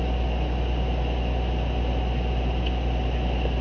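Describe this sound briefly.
Steady low electrical hum with a faint high thin tone and light hiss, unchanging throughout: the background noise of the room and recording setup.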